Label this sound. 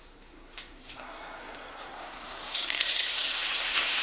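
frying pan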